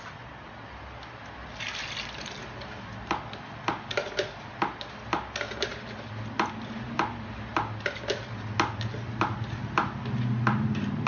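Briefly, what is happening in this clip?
A green plastic spoon knocking and scraping against a red plastic dipper as yeast is stirred into pukis batter.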